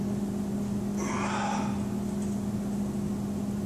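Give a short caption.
Steady low machine hum in a small room.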